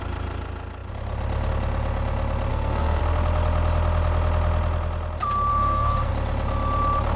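Tractor engine running steadily, its drone growing a little fuller after about a second. Near the end come two high beeps about a second apart, then a short hiss.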